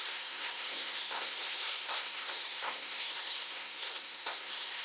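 Diced tomatoes, serrano chile strips, onion and garlic sizzling in oil in a stainless steel pan, stirred with a metal spoon that scrapes against the pan about once a second.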